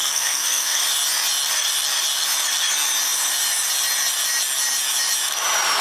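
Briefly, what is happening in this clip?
A 4.5-inch angle grinder grinding the cutting edge of a steel lawn mower blade.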